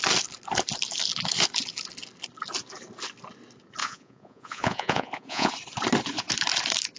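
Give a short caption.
Sealed box of trading cards being unwrapped and opened by hand: plastic wrapping and packaging crinkling and tearing in irregular bursts of crackling, with short pauses.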